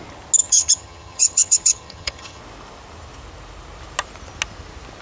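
Short, high-pitched, mouse-like squeaks made by mouth as a lure to draw in a barn owl: three quick squeaks about half a second in, then four more just before one and a half seconds in. Two faint ticks follow later.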